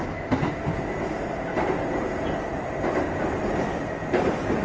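Kintetsu 2610-series electric train running, heard from inside motor car Mo 2668: a steady rumble of wheels on rail with occasional clacks over rail joints.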